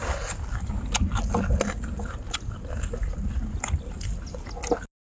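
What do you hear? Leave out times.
A person chewing and biting food.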